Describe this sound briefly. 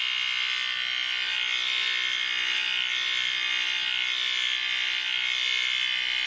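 Electric hair clippers buzzing steadily while cutting off the bulk of long, thick hair.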